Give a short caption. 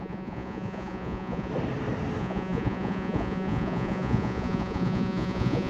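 Freight train of silo wagons, hauled by an electric locomotive, rolling past.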